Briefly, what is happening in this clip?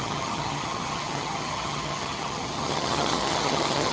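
Mountain waterfall cascading over rock into pools: a loud, steady rush of falling water. Its tone changes abruptly a few times.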